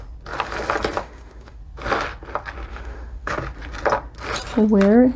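Hands rummaging through loose costume jewelry, with pieces clinking and rustling in several irregular spells.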